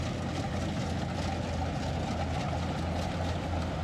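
Kubota DC70 combine harvester running steadily under load as it cuts and threshes storm-flattened rice, its engine giving a low, even, pulsing hum under the clatter of the cutting and threshing machinery.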